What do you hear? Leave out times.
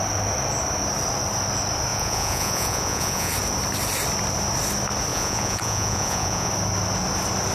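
Steady high-pitched chorus of insects calling without pause.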